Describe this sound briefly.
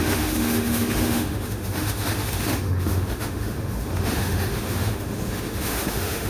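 Crumpled packing paper rustling and crinkling as a hand rummages through it in a cardboard box, with a continuous crackle and sharper crunches now and then.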